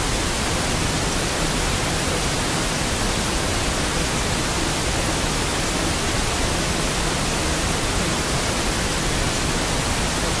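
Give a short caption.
Steady white noise: an even, unchanging hiss across the whole range, with no tones or events in it.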